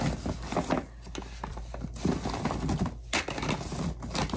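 Bottles and jars of beauty products knocking and clattering together as they are rummaged through by hand in a bin: a run of irregular clicks and knocks.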